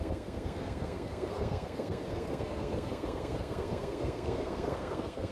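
Wind buffeting the microphone: a steady, gusty low rumble.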